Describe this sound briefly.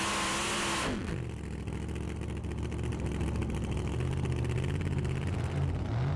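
Supercharged engine of a super modified two-wheel-drive pulling truck running flat out as it drags a weight-transfer sled.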